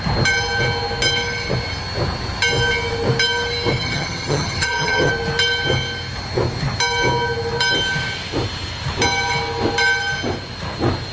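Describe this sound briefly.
Steam locomotive in a station.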